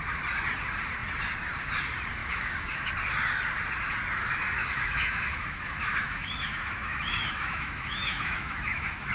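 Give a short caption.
A large flock of crows cawing together, many calls overlapping into a continuous chorus.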